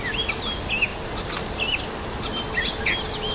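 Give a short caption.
Wetland ambience: many short, high chirps and calls from small birds come and go throughout, over an insect's steady, rapidly ticking high trill and a faint background hiss.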